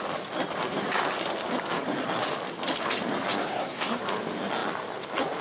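A loaded wheelbarrow being pushed over a yard path, rattling with irregular clicks and knocks, the sharpest about half a second in.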